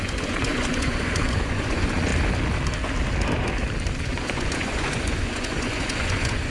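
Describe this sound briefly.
Giant Reign mountain bike ridden fast down a trail, heard through a bike- or helmet-mounted action camera: a continuous rumble of wind and tyres on the microphone, with scattered knocks and rattles from the bike over bumps.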